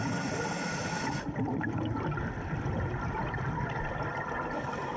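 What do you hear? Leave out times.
Scuba diver breathing through a regulator underwater.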